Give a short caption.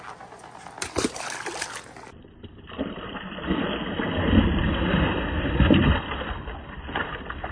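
Water rushing down a wooden marble-run chute and splashing into a plastic tub, with glass marbles rolling and clicking against each other and the board.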